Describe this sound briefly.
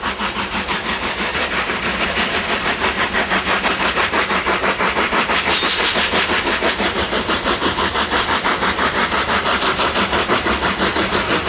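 LNER Q6 0-8-0 steam locomotive working hard up a steep 1 in 49 gradient: a steady, even rhythm of exhaust beats with hiss, growing louder as it approaches and passes close by.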